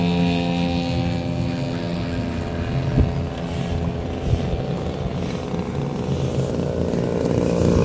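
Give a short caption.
Radio-controlled model airplane's engine and propeller droning in flight.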